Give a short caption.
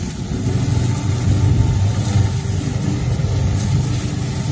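Hydraulic forestry mulcher on a 14-tonne wheeled excavator shredding tall grass and reeds, over the excavator's diesel engine running under load.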